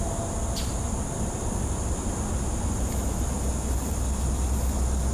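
Steady, high-pitched drone of an insect chorus in the trees, with faint regular chirping pulses joining about two and a half seconds in. A single click about half a second in, and a low rumble underneath that grows in the second half.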